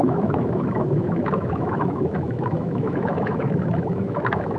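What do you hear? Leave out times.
Aquarium water bubbling and gurgling: a steady low rumble with many small bubble pops throughout.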